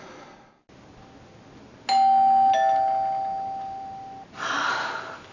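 Two-tone doorbell chime, a ding-dong: two strikes a little over half a second apart, ringing out for about two seconds and then cut off suddenly, followed by a brief noise.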